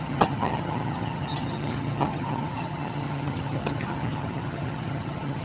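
Tennis racquets striking the ball in a groundstroke rally: sharp pops about two seconds apart, the loudest about half a second in, with a few fainter knocks between. A steady low hum runs underneath.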